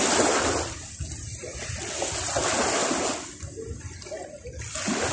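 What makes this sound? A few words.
water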